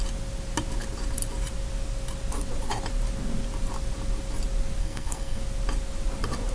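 Small brass key pins from a padlock core being set one by one into the grooves of a metal pinning tray with tweezers: scattered faint, light clicks of metal tapping metal.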